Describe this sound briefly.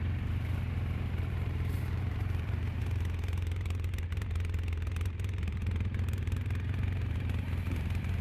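Suzuki KingQuad ATV engine running steadily as the quad wades through deep muddy water, with water churning around the wheels.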